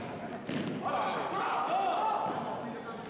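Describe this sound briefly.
Basketball game in an echoing sports hall: voices calling and shouting on and around the court, with a few thuds of the ball bouncing on the floor.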